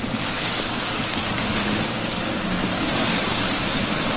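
Eel fillets sizzling on a wire grill while being cooked as kabayaki: a steady, even hiss.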